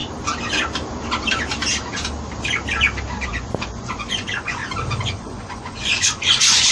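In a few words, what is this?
cage birds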